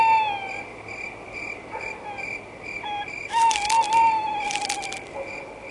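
Night ambience: crickets chirping steadily, and an owl hooting twice, a short hoot at the start and a longer, wavering hoot about three and a half seconds in.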